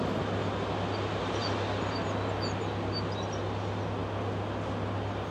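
Steady low drone of an inland cargo push convoy's diesel engine, heard from above over a wash of outdoor noise, with a few short bird chirps. The drone drops away about a second before the end.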